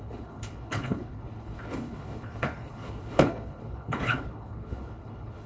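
A handful of short knocks and clunks, the loudest about halfway through: the metal lid of a home-made furnace being lifted and swung open.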